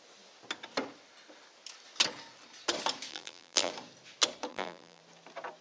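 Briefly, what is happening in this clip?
Handling noise from a spoked-wheel model cannon and tools: a string of irregular sharp knocks and clatters of wood and metal as they are picked up, moved and set down.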